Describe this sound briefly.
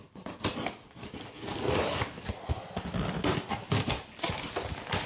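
Cardboard box being opened by hand: packing tape peeling and cardboard flaps scraping and rustling.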